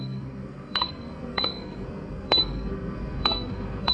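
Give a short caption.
A heart rate monitor beeps for each detected pulse, picked up by a red LED and light sensor under a fingertip.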